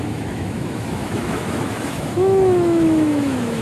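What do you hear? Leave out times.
Ocean surf washing steadily against a rocky shore.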